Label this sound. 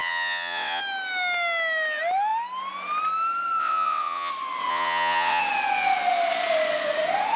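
fire engine siren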